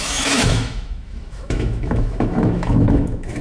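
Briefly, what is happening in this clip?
Plastic pressure-washer housing being handled on a steel workbench: irregular knocks, scrapes and clatter, with three louder sudden knocks spread through.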